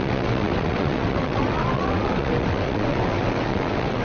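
Steady rushing of tsunami floodwater surging through a town and carrying debris, with a few faint rising wails in the middle.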